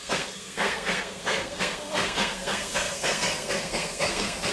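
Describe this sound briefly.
Darjeeling Himalayan Railway B-class narrow-gauge steam locomotive working past.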